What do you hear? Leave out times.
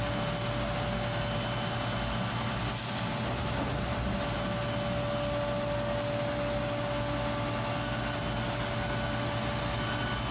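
Thermwood five-axis CNC router running.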